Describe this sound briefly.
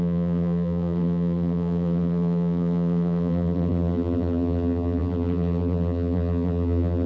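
Heavy engine running steadily under load.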